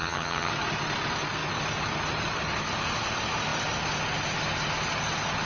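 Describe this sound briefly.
2006 International truck's diesel engine idling steadily.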